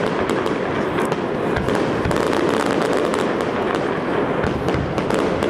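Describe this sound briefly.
Castillo fireworks display firing a dense, continuous barrage of aerial shell bursts and crackle, many reports overlapping with no pause.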